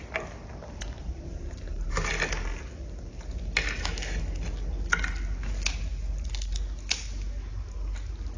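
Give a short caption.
Small monkeys chewing crunchy snack rings and bread, with irregular short crunches and mouth clicks.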